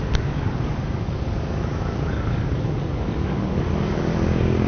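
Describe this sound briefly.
Street traffic noise: a steady low rumble of passing vehicles.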